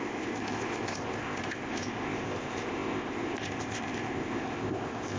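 An egg being cracked on a glass mixing bowl and emptied into cornmeal and buttermilk: a few light taps and clicks, the clearest about one and a half seconds in, over a steady low hum.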